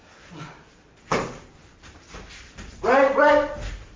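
A person's loud, drawn-out shout near the end, rising in pitch and then held, with a sharp hit or smack about a second earlier.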